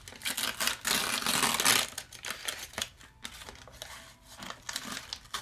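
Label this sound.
paper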